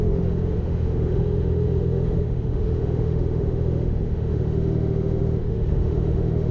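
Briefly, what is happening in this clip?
Small dirt bike's engine running at a steady cruising speed.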